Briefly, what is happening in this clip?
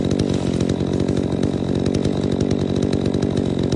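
Gas chainsaw idling steadily on the ground at a constant low engine speed, not revved or cutting.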